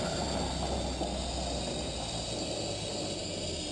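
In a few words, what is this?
gas torch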